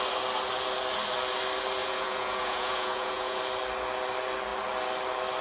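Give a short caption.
Multirotor drone's propellers humming as it hovers, a cluster of steady tones that shift in pitch as the motors change speed, over a hiss.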